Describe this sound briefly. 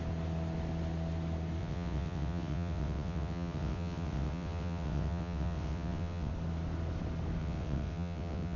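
Honda 8 hp twin-cylinder four-stroke outboard running steadily at speed, with no change in pitch or level, pushing a loaded 14-foot aluminum boat at about 15 mph.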